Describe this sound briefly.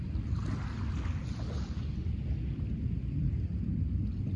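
Steady low wind noise on the microphone.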